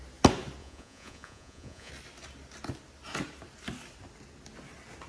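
A cardboard model box being opened and handled with gloved hands. There is a sharp knock about half a second in, then soft scrapes and rustles of cardboard and plastic packaging sliding, a few seconds later.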